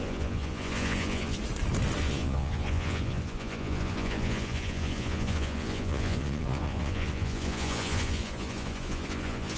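Gusty wind buffeting a chest-mounted action camera's microphone as a steady low rumble, over the rush of a mountain bike rolling down a wet trail.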